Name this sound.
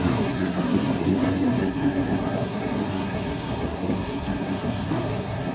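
tram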